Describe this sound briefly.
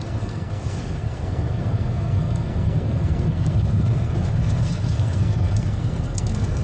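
Off-road car driving slowly on a loose gravel and dirt track, heard from inside the cabin: a steady low rumble of engine and tyres, with scattered small ticks and clicks from the gravel.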